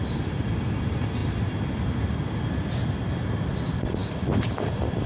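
Forest ambience with insects chirring steadily. About four seconds in comes a quick cluster of sharp clicks or knocks.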